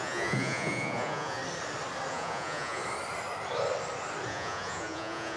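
Several electric off-road RC cars racing together, their motors whining in overlapping pitches that rise and fall as they accelerate and brake, over a steady noisy rush.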